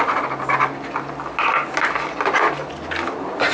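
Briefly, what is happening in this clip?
A smartwatch and its cardboard box insert being handled: short scrapes, rustles and light clicks in scattered bursts.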